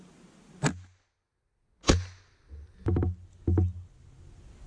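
A series of sharp knocks: one about a second in, a louder one with a short ringing tail about two seconds in, then two quick clusters of rapid knocks.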